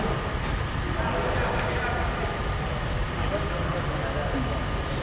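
Ambience of an indoor five-a-side pitch: a steady low rumble with faint distant voices, a sharp knock at the very start and a smaller one at the end.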